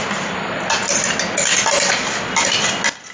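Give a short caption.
A steel spoon clinking and scraping against a steel mixer-grinder jar and a glass bowl, scooping out thick tomato puree, in a string of irregular sharp clinks.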